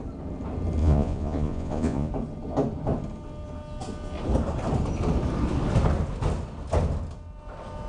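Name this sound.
metro train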